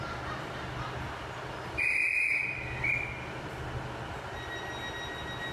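A platform dispatcher's whistle blown once long and then once briefly, about one and a half seconds in, the signal that the train is ready to depart. Under it, a stationary diesel passenger train hums steadily at idle, and a faint steady high tone starts about halfway through.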